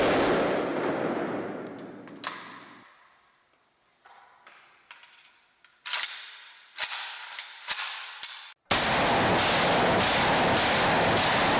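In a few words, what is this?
rifle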